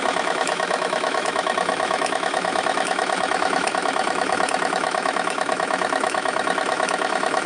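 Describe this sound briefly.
Electrically heated Wilesco D22 model steam engine running steadily, driving line shafting and belt-driven model tools, with a fast even clatter and whir.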